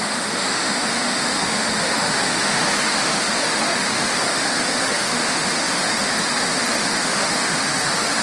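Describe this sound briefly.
Floodwater pouring over a wall and rushing through a flooded channel: a loud, steady rush of churning, turbulent water.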